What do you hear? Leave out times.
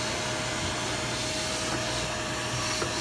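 JK-2 electric vacuum cleaner running with a steady whine, its round brush tip rubbing over the plastic washing-machine tub.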